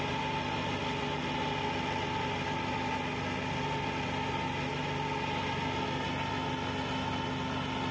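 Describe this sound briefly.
Tractor diesel engine running steadily, a constant drone with a whine on top.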